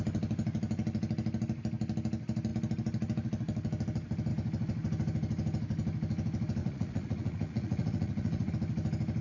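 Honda CB150R Streetfire's single-cylinder four-stroke engine idling steadily with an even, fast pulse, then stopping at the very end.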